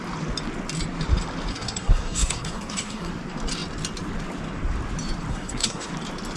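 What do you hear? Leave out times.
Scattered light metallic clicks and rattles with a few dull knocks, as of a steel beaver trap and its chain being handled and set.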